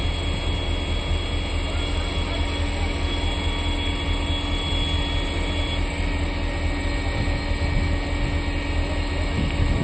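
Engine of a rail-mounted track-laying machine running steadily with a deep rumble as the machine moves along the track. A thin high whine cuts off about six seconds in.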